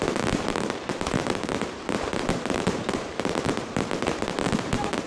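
Aerial fireworks shells bursting overhead in rapid succession: a dense, continuous string of sharp bangs and crackles, many per second.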